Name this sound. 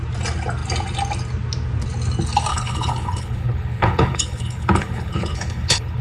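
knife chopping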